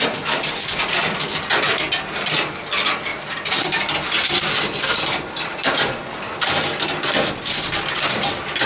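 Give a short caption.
Meccano-built ball machine running: a continuous, irregular clatter of clicks and rattles as balls roll and drop through its metal tracks and moving parts.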